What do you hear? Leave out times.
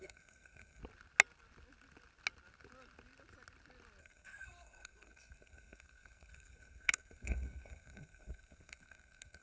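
Raindrops ticking irregularly on a waterproof action-camera housing, over a faint steady hiss of rain falling on the river.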